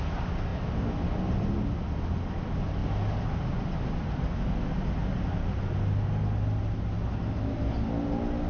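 Road traffic: engines of passing motor vehicles running in a steady low rumble that grows heavier in the middle.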